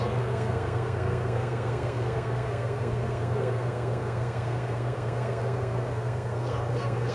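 Outdoor street ambience: a steady low hum under a wash of road traffic, with a few short high chirps near the end.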